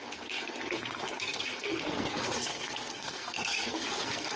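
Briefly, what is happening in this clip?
Chicken and potato curry simmering and bubbling in a large metal pot, a steady watery bubbling, with a few sharp clanks of the metal lid and pot.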